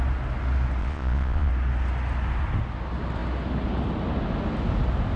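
Steady outdoor background noise: a low, wavering rumble of wind on the microphone over the even hum of road traffic.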